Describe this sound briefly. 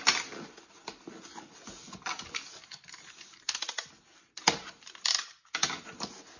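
Utility knife slicing packing tape on a cardboard box, with scraping, tearing and knocks of cardboard as the flaps are pulled open, in short irregular strokes with brief pauses.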